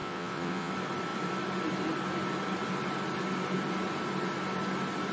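Steady mechanical hum with a thin, constant whine in it, from a powered-up CNC milling machine standing idle, its spindle not yet started.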